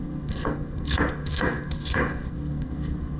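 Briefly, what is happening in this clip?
Chef's knife chopping an onion on an end-grain wooden cutting board.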